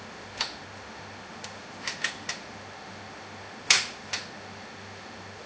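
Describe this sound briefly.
Scattered metallic clicks and clunks from a SEA-PRO T9.9S outboard's tilt bracket and reverse-lock linkage as the motor is pushed up by hand and let back down, and the gear shift is moved from forward to neutral. The tilt lock has just been adjusted so the motor swings up in forward and neutral.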